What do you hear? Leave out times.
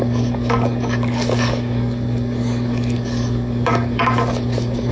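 Steady low electrical hum, with a few faint scattered taps and clicks of sculpting tools working Sculpey polymer clay.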